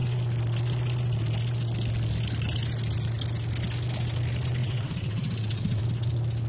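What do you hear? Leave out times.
Engine of a lifted GMC mud truck with hood stacks running with a steady low drone as the truck creeps along, under a rushing hiss.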